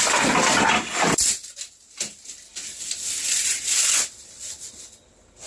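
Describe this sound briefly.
Dry sticks and brushwood being handled and laid in a clay hearth: bursts of rustling and crackling.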